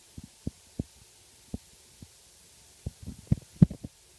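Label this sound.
handling noise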